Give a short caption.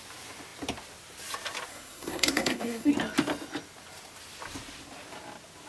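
Hands handling folded cotton binding fabric and an acrylic quilting ruler on a cutting mat. Soft rustling and light knocks.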